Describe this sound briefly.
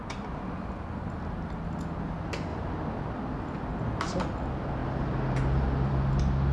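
Screws being tightened with a screwdriver in the metal plate of an EK Bigfoot kayak foot plate.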